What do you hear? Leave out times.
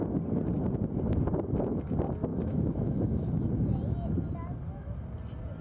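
Low-flying jet airliner passing overhead.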